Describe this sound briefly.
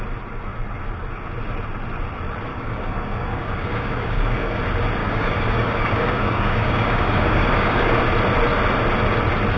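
Kawasaki KX 125 two-stroke dirt bike engine running under way, mixed with wind rushing over the helmet camera.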